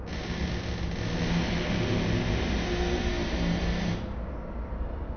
doors, Karl Liebknecht Straße, Berlin, Germany - afternoon creaky lullaby for wind and traffic noise, bathroom doors